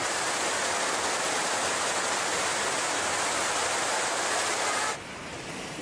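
A steady hiss of water noise from flood footage. It changes at a cut right at the start and drops noticeably quieter about five seconds in.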